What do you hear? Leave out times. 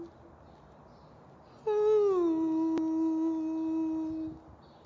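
A person's voice humming or crooning long held notes.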